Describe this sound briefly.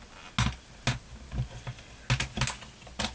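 Plastic paper trimmer being handled and set down on a cutting mat, with paper moved about.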